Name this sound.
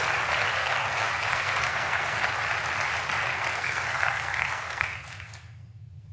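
audience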